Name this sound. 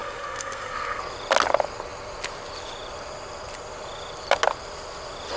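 knock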